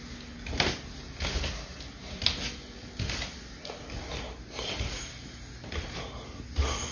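Irregular soft thumps and a few sharper knocks of footsteps and the phone being handled while walking through a room, over a faint steady hum.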